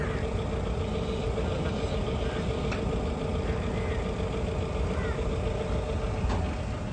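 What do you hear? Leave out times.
Steady background rumble with a faint continuous hum and faint distant voices: outdoor crowd and machinery ambience.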